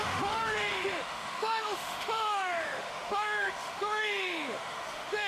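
A voice shouting in a series of short, falling calls, about one a second, over crowd noise that thins after the first second. There is one sharp knock partway through.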